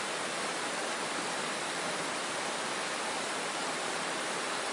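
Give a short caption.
Fountain water rushing steadily into a swirling vortex, a constant even wash of water noise.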